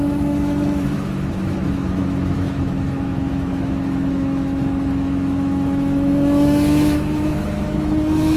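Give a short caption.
Nissan Skyline R32's RB straight-six engine heard from inside the cabin, running steadily as the car drives.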